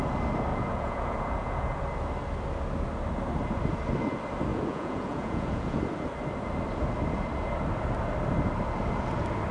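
Steady low rumble of passing ships' engines carried over the water, with wind gusting on the microphone.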